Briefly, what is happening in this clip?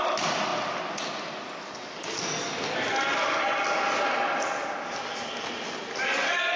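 Futsal play in an echoing sports hall: the ball thuds off players' feet and the wooden floor.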